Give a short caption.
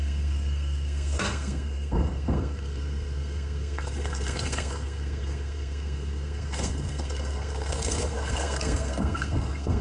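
A metal spoon beating a thin pandan mixture in a ceramic bowl.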